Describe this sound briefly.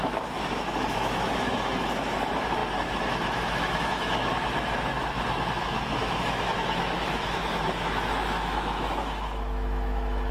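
Multi-coach express passenger train passing through the station at speed: a long, loud rush of wheel and engine noise.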